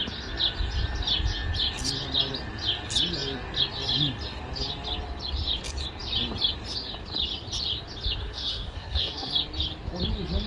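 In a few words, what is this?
bird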